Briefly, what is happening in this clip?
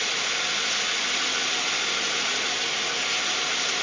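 2010 Toyota Camry's 3.5-litre V6 idling steadily with the hood closed and all the lights switched on, heard as an even hum under a hiss.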